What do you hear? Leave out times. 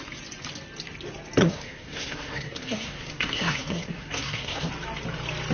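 Kitchen tap running and splashing into a frying pan in a stainless steel sink as the pan is scrubbed and rinsed, with several sharp knocks of the pan against the sink.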